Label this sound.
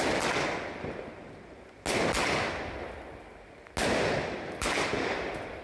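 fireworks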